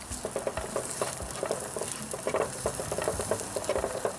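Chopped garlic and ginger sizzling in hot oil in a nonstick frying pan, with a plastic slotted spatula scraping and tapping against the pan in irregular strokes as it stirs them.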